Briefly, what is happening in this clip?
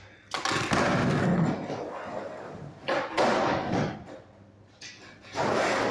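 Skateboard wheels rolling on a concrete floor, broken by sharp clacks of the board being popped and landing.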